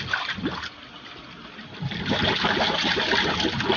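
Jetting water and loosened scale running out of a cast iron sewer through a jetter tool and its discharge hose. The flow eases off about a second in and picks back up about two seconds in.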